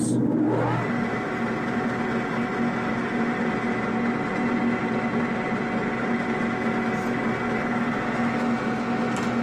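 Metal lathe starting up: the spindle's whine rises in pitch over the first second, then the motor and gearing run at a steady speed with a constant hum and a thin high whine.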